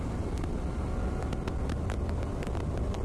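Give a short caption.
BMW motorcycle engine and wind noise at highway speed, picked up by an external helmet microphone, broken throughout by frequent sharp crackles. It is a bad crackle that comes at speed under throttle, from the microphone or, as the rider suspects it could be, the GoPro adapter.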